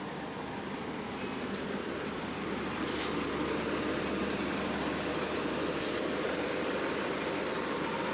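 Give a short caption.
ADL Enviro400 MMC double-decker bus with a hydraulic cooling fan pulling away from a stop, its engine running and growing louder.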